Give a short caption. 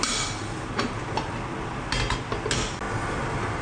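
Kitchen clatter over a steady hiss.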